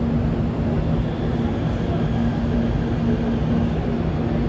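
Steady low rumble with a constant hum from electric commuter trains at a station platform.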